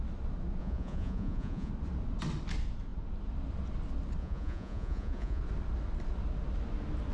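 Steady low rumble of a cargo ship's machinery carried through the accommodation passageways, with a cabin door clicking shut about two seconds in.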